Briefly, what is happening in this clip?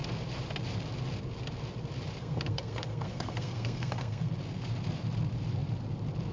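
Inside a small Ford Fiesta's cabin while driving: a steady low rumble of road and engine, with rain hissing and spattering on the car.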